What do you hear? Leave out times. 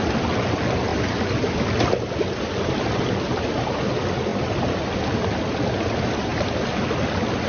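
Rushing water of a rocky mountain river, a steady wash of noise.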